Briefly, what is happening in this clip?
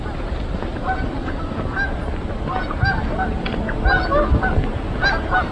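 A flock of waterfowl calling: many short, repeated calls, some overlapping, over a steady low rumble.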